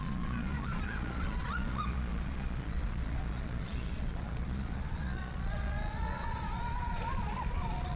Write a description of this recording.
in the Park, Traffic sound, birds sound, Children's play area